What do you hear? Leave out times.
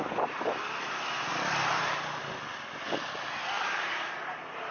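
Small motorbike engine running as the bike pulls away and rides off down the road, its sound swelling and easing several times.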